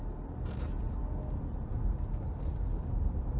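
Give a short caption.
Car driving slowly on a gravel road, heard from inside the cabin: a steady low rumble of engine and tyres that grows gradually louder.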